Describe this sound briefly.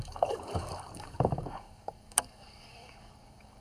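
Knocks and swishes of paddle and gear against a fishing kayak's hull as the angler moves about, with water sloshing.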